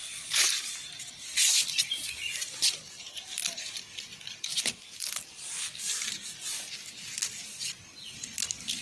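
Leaves and stems rustling and snapping as garden plants are picked by hand close to the microphone: irregular short crackles and snaps, one every second or so.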